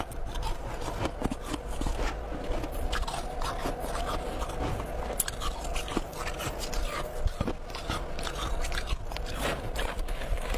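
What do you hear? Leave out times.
Freezer frost and hard ice being bitten and crunched in the mouth, close up: a dense, unbroken run of crisp crackling crunches over a steady low hum.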